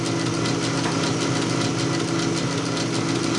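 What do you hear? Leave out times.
South Bend 10K ("light ten") lathe running with its gear train driving the lead screw: a steady mechanical whir and gear hum.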